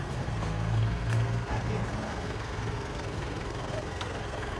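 A low, steady engine rumble with indistinct voices over it and a few short clicks.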